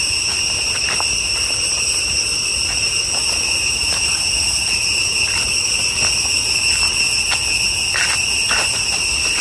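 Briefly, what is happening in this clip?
Cicadas droning in one continuous high-pitched whine that grows a little louder, with scattered crunches of footsteps on dry leaf litter.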